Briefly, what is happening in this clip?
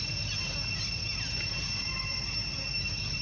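Steady high-pitched insect drone, with a low background rumble and a few faint chirps.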